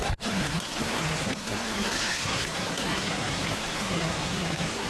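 Steady hiss of rain falling on wet tarmac, with a brief thump right at the start.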